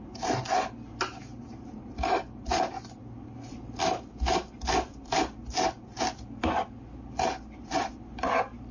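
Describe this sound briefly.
Kitchen knife chopping fresh dill on a wooden cutting board.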